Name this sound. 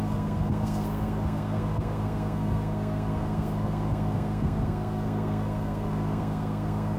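car engine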